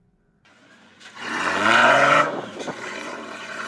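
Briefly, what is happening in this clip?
Off-road racing vehicles' engines running in the sand dunes, the pitch rising and falling with the throttle.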